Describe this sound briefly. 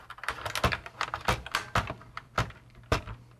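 Irregular sharp clicks and knocks from the plastic case of a TRS-80 Model 100 as its halves are squeezed and worked by hand to free the snap tabs, about a dozen in all.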